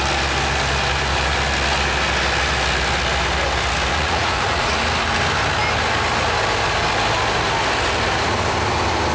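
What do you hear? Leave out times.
Farm tractor's diesel engine running hard under load as it pulls a weight-transfer sled, loud and steady, its pitch shifting now and then.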